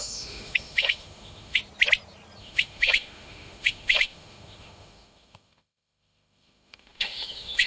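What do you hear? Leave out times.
Common quail calling: short, sharp calls repeated in quick series.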